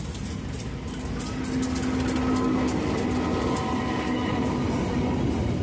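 Diesel locomotive passing close by: a steady engine note over the noise of wheels on rails, growing louder about a second in, with faint ticks of wheels over rail joints.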